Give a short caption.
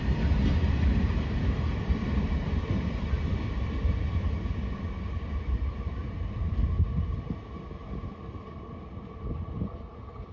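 Indian Railways freight train of open-top wagons rolling past.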